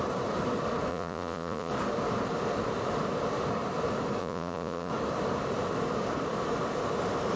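Variable-speed blower in a Goodman air handler running with the access door off: a steady rush of air through the open cabinet, a sound the technician doesn't like.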